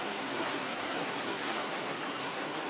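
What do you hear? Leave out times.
Steady rush of water and wind heard from aboard a moving river tour boat, with a faint steady hum underneath.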